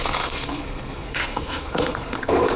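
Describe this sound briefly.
Close-miked ASMR trigger sounds: hands and fingernails tapping, scratching and crinkling on cardboard and a plastic blister pack, a dense run of small irregular clicks and crackles.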